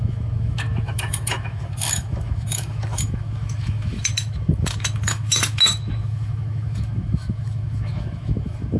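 Light metallic clinks and rattles of steel tools being handled as a tie rod end puller is taken off a car's steering knuckle and set aside. The clinks come in a loose string over several seconds, the sharpest about five and a half seconds in, over a steady low hum.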